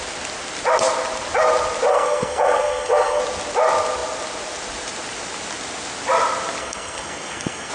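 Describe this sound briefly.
Moose-hunting dog giving bay barks (ståndskall) at a moose cow and calf it is holding at bay.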